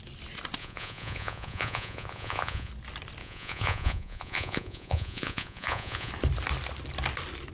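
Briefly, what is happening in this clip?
Hands crushing reformed gym chalk blocks and squeezing the crumbled chalk powder: irregular crunching and crumbling with soft powdery squishes.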